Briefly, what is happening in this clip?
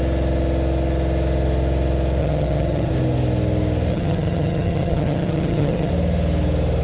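Rayco RG50 stump grinder's engine running, its speed shifting up and down a few times.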